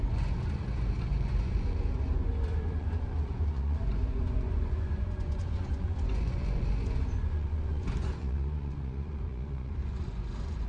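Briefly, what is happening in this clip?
Scania N230UB OmniCity bus's five-cylinder diesel engine running under load.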